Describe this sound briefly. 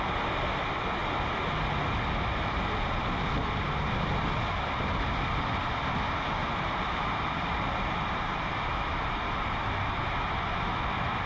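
Steady rush and rumble of water and a rider's tube sliding fast through an enclosed, pitch-black fibreglass water-slide tube (WhiteWater West Giant AquaTube).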